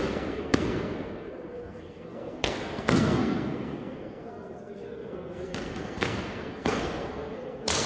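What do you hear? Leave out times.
Training swords striking shields and armour in sword-and-shield sparring.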